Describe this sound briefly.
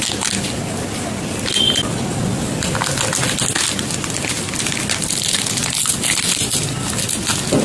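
Crimped plastic wrappers of Lotte Juicies candies crinkling and tearing as a wrapped sweet is picked open with gloved fingers.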